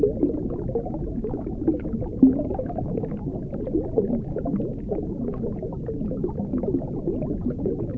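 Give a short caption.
Underwater ambience: muffled, dull water sound with a continual stream of small bubbles.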